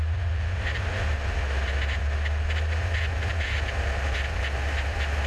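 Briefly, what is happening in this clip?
Car driving at motorway speed: a steady deep rumble of tyres and engine with a lighter road hiss above it.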